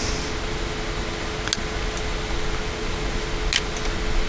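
Two single computer-mouse clicks about two seconds apart, over a faint steady hum.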